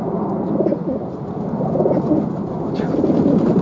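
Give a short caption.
Feral pigeons cooing close up.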